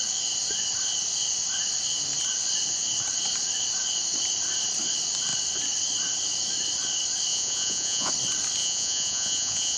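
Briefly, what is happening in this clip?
Night insect chorus of crickets and katydids: a steady high trill over a pulsing mid-high band, with a lower chirp repeating evenly throughout.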